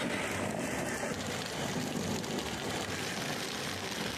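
Power Wheels Grave Digger ride-on toy monster truck driving on pavement: its electric drive whirring and its hard plastic wheels rolling, a steady noisy rumble and hiss.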